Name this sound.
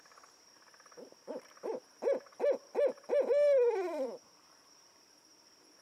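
barred owl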